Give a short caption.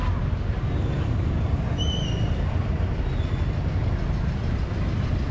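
Steady street traffic noise of passing motor vehicles.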